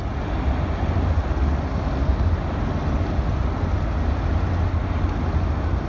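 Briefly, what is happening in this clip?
A car driving at highway speed, heard from inside.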